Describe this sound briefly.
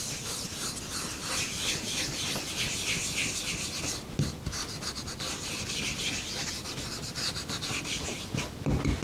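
Hand rubbing the face of a wooden printmaking block to scrub off the remains of a paper backing sheet: a steady scuffing.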